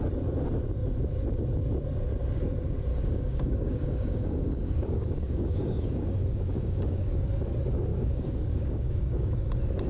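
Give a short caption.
Wind buffeting the microphone of a camera carried on a moving bicycle: a loud, steady, low rumble.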